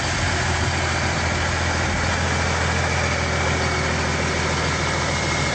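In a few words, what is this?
diesel engine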